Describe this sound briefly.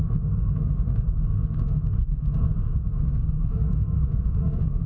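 Steady, loud rumble of wind buffeting a bike-mounted camera's microphone on a road bike riding at about 35 km/h, mixed with tyre noise on wet tarmac.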